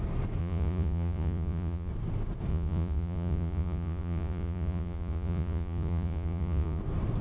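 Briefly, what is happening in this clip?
A car driving along a highway: a steady, low rumble of road and engine noise.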